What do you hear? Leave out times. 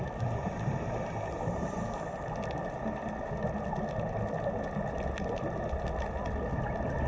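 Underwater sound of a scuba diver breathing through a regulator.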